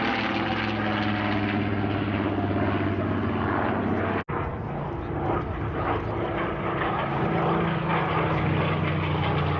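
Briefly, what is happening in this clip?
Fairey Firefly Mk V's Rolls-Royce Griffon V12 engine and propeller droning as the aircraft flies past.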